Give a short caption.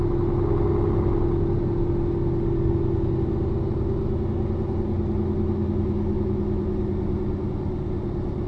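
Mercedes-Benz O405 N2 city bus's diesel engine running.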